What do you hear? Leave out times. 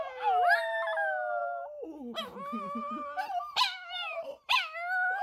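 A small dog howling: several long, wavering howls in a row with short breaks between them.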